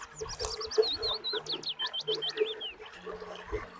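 Close chewing and lip-smacking of a person eating by hand. A bird sings a quick run of high chirping notes through the first three seconds or so, then stops.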